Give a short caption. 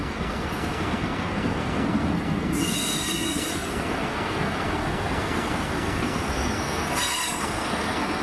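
Trains running through a station.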